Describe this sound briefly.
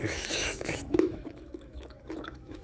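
Close-miked wet eating sounds: a mouthful of amala with slimy ewedu and gbegiri soup being chewed and swallowed, with many small sticky clicks and squelches.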